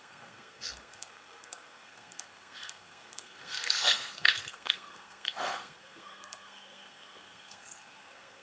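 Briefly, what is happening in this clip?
Computer mouse and keyboard clicks, scattered and irregular.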